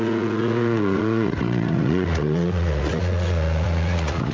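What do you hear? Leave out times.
A hill-climb race UTV's engine revving hard, over and over.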